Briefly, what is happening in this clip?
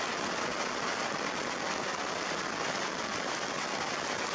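Steady rain falling on wet stone, an even hiss with no let-up.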